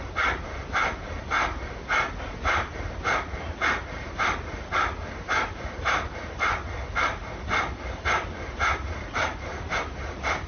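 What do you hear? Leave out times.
Breath of fire.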